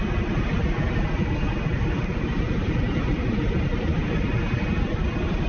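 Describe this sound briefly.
Loud, steady engine and airflow noise inside the cockpit of a small aircraft in flight, heaviest in the low end.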